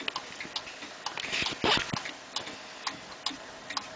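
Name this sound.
wall clock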